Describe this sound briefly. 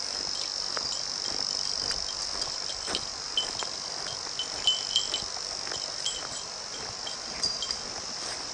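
Steady high-pitched chorus of insects singing without a break, with a few soft clicks scattered through it.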